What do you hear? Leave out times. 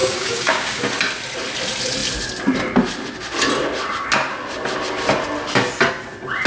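Dishes being hand-washed in a stainless steel kitchen sink: metal pots, bowls and utensils clanking and knocking against each other and the sink.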